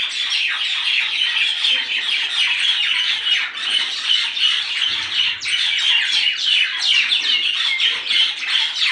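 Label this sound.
birds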